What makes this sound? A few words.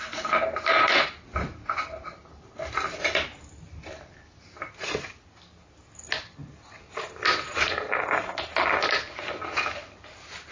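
cat toy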